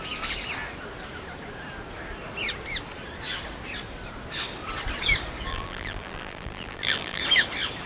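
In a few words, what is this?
birds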